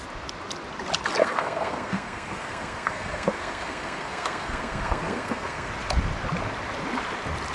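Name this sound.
river water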